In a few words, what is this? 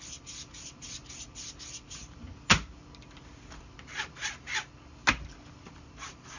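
razor strop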